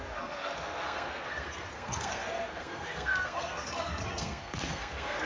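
Futsal ball kicked and passed on a sports-hall court, with a few sharp knocks of foot on ball. Players and spectators shout and talk in the hall.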